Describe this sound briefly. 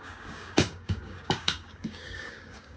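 A series of sharp clicks and light knocks, about six.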